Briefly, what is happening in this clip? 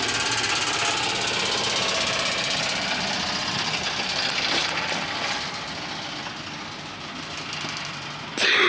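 Chevy pickup truck driving past with zip ties on its driveshaft slapping underneath in a loud, rapid jackhammer-like clatter over the engine, fading as it pulls away.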